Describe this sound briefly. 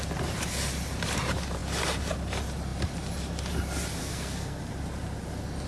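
A BMW's engine idling in park, a steady low hum heard inside the cabin, with scattered rustles and light clicks of handling.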